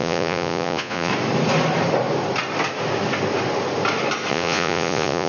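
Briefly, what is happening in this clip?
Long metal ladle scraping and knocking against a large aluminium pot as mutton, onions and tomatoes are stirred in hot oil, over a steady frying hiss.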